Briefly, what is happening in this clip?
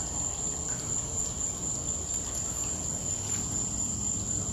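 Crickets chirping in a steady, high-pitched chorus that runs on without a break.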